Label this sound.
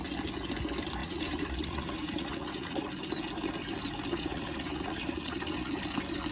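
fountain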